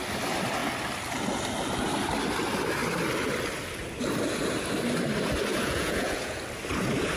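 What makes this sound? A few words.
waves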